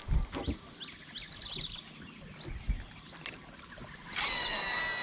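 Water splashing against the side of an aluminium boat as a giant snakehead is let go by hand, with birds chirping. About four and a half seconds in, a baitcasting reel's spool whirs briefly during a cast, a high whir with some tones falling as the spool slows.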